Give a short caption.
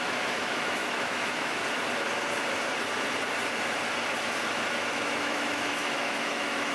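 Yuchai diesel engine of a 200 kW generator set running at a steady speed.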